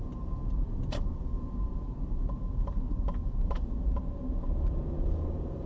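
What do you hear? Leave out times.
Car cabin noise while driving: a steady low engine and road rumble, with the engine pitch rising and falling as the car speeds up and slows.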